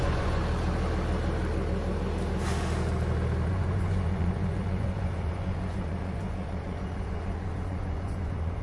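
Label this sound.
diesel engine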